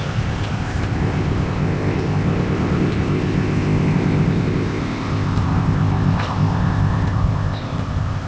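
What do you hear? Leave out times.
Road traffic: a motor vehicle's engine running past.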